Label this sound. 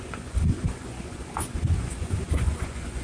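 handling noise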